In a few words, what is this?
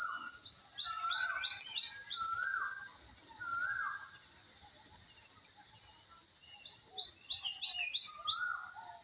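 birds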